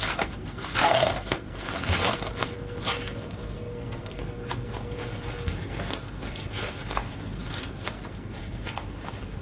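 Sandwich wrapping crinkling and tearing as it is peeled off by hand, a run of crackles loudest in the first three seconds, then softer rustles.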